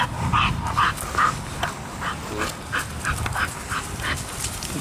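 Pit bull-type dog panting in quick rhythmic puffs, about two or three a second, loudest in the first second or so.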